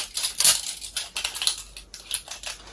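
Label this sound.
handling noise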